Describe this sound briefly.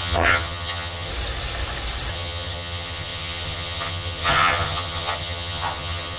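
Hot oil sizzling steadily as shredded potato and onion deep-fry in a pan. Scattered sharp clicks and knocks come from chopsticks and a wire-mesh strainer against the pan.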